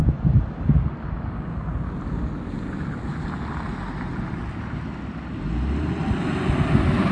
Soundscapes > Urban
Car passing by, recorded with a mobilephone Samsung Galaxy S25, recorded in windy and rainy evening in Tampere suburban area. Wet asphalt with a little gravel on top and car had wintertyres